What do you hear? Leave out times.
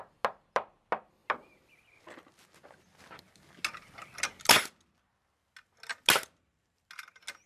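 Nails being driven into wooden floor joists.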